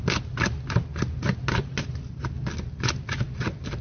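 A tarot deck being overhand-shuffled in the hands: a faint, irregular run of soft card clicks and slaps, about four a second.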